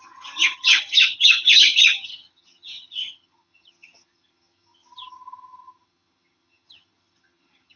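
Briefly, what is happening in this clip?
Birds chirping and calling.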